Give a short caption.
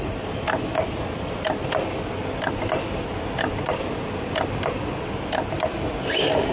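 Automatic dough divider running.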